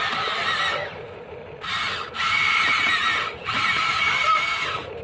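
Electric motors and gearboxes of a Huina remote-control excavator whining in several bursts, each about a second long, as the boom, arm and bucket move.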